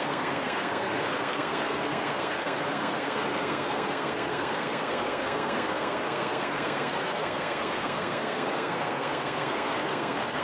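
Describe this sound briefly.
Jet engines running on an aircraft carrier flight deck.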